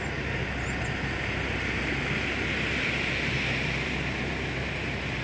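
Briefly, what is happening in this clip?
Steady motor engine noise over breaking surf and wind.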